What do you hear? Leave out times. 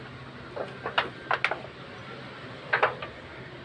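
A few short metallic clinks and knocks as a piston and engine-block parts are handled during a diesel engine rebuild.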